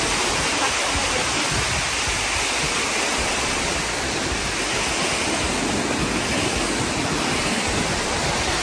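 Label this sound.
waterfall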